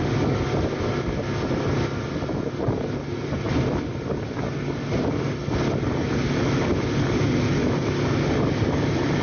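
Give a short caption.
Speedboat engine running steadily at cruising speed, with wind buffeting the microphone.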